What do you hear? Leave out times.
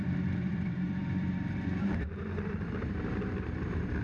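Toyota Corolla GT rally car's engine heard from inside the cabin.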